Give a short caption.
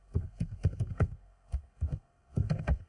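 Computer keyboard being typed on in irregular runs of keystrokes.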